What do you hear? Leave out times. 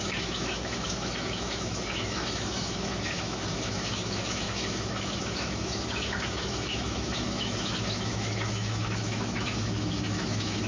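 Coconut-battered shrimp deep-frying in a pot of hot canola oil: a steady sizzle with scattered small pops and crackles.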